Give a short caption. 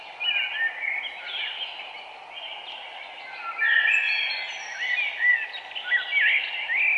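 Many birds chirping and calling at once, their short rising and falling calls overlapping in louder clusters, over a steady background hiss.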